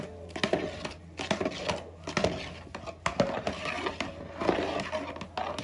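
Long metal ladle stirring thick cooked rice in a large metal pot, with repeated scrapes and knocks of the ladle against the pot, roughly one every half-second to second.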